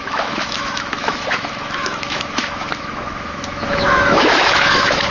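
Water sloshing and splashing as a person moves in shallow water, with a louder spell of splashing about three and a half seconds in. A faint steady hum runs underneath.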